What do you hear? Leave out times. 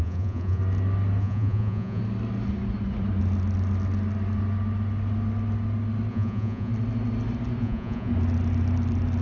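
Ford Festiva's engine and road noise heard from inside the cabin while driving.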